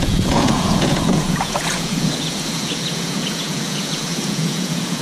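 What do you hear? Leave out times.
Knocks and low rumble of gear being handled on a fishing kayak.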